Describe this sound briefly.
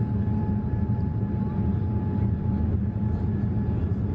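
Steady cabin noise inside a Boeing 787-8 Dreamliner descending on approach: a loud, even low rumble of engines and airflow, with a faint steady tone above it.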